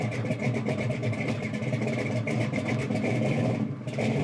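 Car engine running with a choppy, rhythmic lope. It dips briefly about four seconds in, then comes back.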